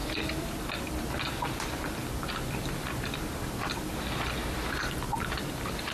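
People chewing mochi, a soft, sticky rice cake, with faint, irregular mouth clicks and smacks.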